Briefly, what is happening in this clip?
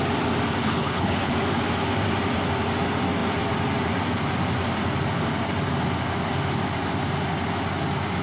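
Rice combine harvester running under load while cutting rice, its engine and threshing machinery making a steady, dense drone.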